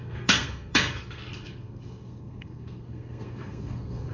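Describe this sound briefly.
Blacksmith's hand hammer striking hot steel on an anvil.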